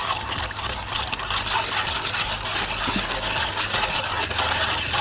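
A whisk stirring a cold mix of water, starch, sugar and strawberry jelly powder in a pot, a steady swishing and scraping with the undissolved sugar crunching against the pot.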